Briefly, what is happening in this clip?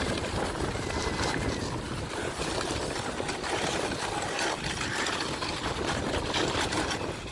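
A sled's runners sliding and scraping over packed snow during a fast downhill ride, with wind rushing over the microphone. The noise is steady and low, broken by many short crunches and scrapes.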